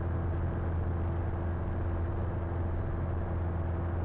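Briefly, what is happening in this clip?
Steady, loud drone of a high-wing light aircraft's engine and propeller in flight, heard inside the cabin, with a few held tones over an even rushing noise.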